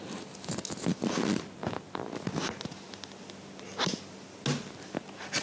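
Irregular plastic clicks, taps and short rustles of Lego parts being handled as the model space shuttle's robotic arm is moved.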